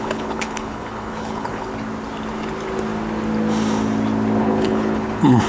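A person quietly chewing a spoonful of food, with faint clicks over a steady low hum. Near the end comes a short hummed 'mmm' of appreciation.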